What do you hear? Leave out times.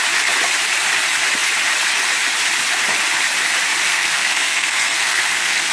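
A small waterfall pouring over a rock ledge into a shallow creek pool, a steady, even rush of falling water.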